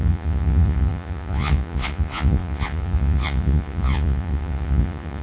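Pet parrot giving a string of short, sharp rising calls, six in quick succession starting under one and a half seconds in, then one more near the end, over a steady low rumble.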